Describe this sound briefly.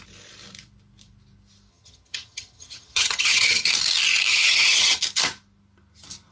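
Sharp clicks as the plastic tool case and hobby knife are handled.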